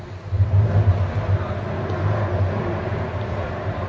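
A loud, fairly steady low rumble with a fainter rushing noise above it.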